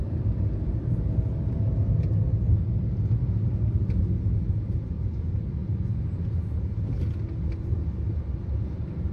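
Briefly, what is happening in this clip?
Steady low rumble of a car driving, heard from inside its cabin: engine and road noise, with a few faint ticks.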